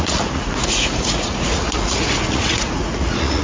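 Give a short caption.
Runner bean pods being picked by hand: faint rustling of leaves and vines with several short crisp snaps and crackles, over a low rumble.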